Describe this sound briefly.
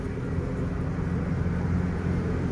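Steady low hum of a running motor vehicle engine, with a slightly wavering pitched drone.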